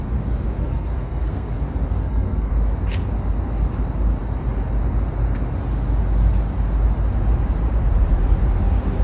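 Cricket chirping: short, rapid pulsed chirps, high in pitch, repeating a little more than once a second over a steady low rumble. A brief sharp click sounds about three seconds in.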